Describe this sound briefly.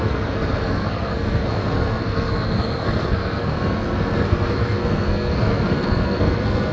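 Yamaha Fazer 150 motorcycle's single-cylinder engine running steadily at cruising speed, heard through a chest-mounted camera, mixed with road and wind noise.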